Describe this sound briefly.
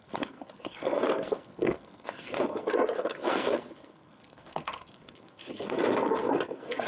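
Bursts of rustling and crunching as camp cooking gear is handled and set down, over a wood fire crackling with scattered sharp pops.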